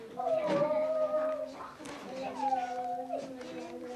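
A child's high voice holding two long sung or crooned notes, the second sliding down before it settles, over a steady low background tone.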